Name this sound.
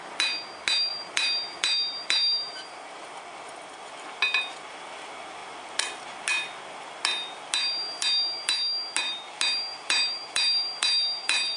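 hammer and anvil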